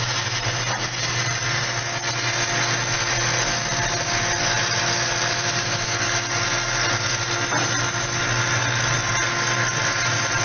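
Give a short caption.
Steady machine drone: an even hiss over a constant hum, with no break or change in pitch.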